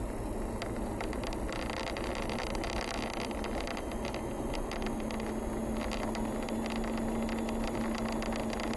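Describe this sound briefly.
A car driving slowly along a narrow paved road, heard from inside the cabin: steady engine and tyre noise with scattered small clicks and rattles.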